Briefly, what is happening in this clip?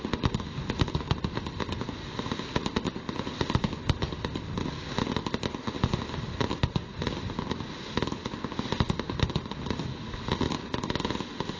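Mascletà: a dense, unbroken barrage of firecrackers going off in rapid succession, sharp bangs overlapping so closely that they run together into one continuous rattling din.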